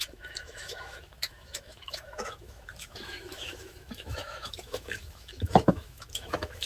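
Eating sounds: chewing and small clicks of spoons and chopsticks against bowls, with a wooden spoon scraping and knocking fried rice in a pot, loudest about five and a half seconds in.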